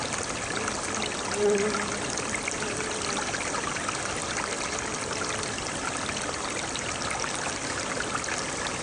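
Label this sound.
river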